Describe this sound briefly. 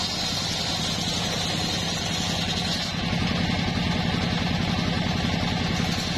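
Large table-mounted circular saw running steadily and ripping lengthwise through a trembesi (rain tree) timber beam, a higher cutting hiss coming and going over the steady motor hum as the wood is pushed through in several passes.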